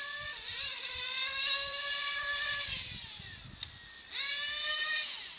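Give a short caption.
Kyosho FW-05RR 1/10 nitro touring car's small glow engine running at high revs, its high-pitched whine rising on each straight and dropping away as it lifts off for the corners, over and over.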